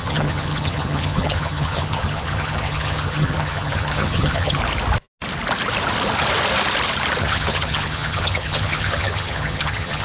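Digging in waterlogged mud: wet splashing and trickling water, with a few low thumps in the first half and a brief cut-out of the sound about five seconds in.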